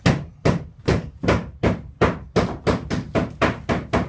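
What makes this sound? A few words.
knocking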